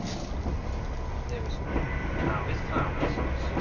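Passenger train running at speed, heard from inside the carriage as a steady low rumble, which cuts off abruptly just before the end.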